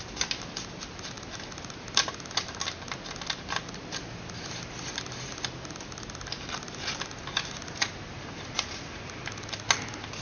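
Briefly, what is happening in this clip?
A sheet of origami paper rustling and crackling as it is folded and creased by hand: irregular crisp crinkles and snaps.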